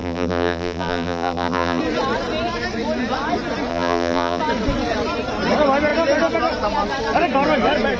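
Indistinct chatter of many people talking at once, overlapping voices with no single speaker standing out.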